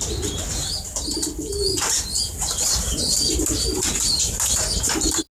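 Jawa sungut pigeons cooing in a wire-mesh cage: several short, low, rolling coos, with high chirps and a few light clicks in between. The sound cuts off suddenly near the end.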